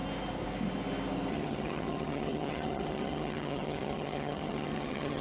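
Steady humming of a kitchen appliance fan, several even pitches held throughout. A light knock at the start and another about a second in come from the metal cake tin being set into the oven.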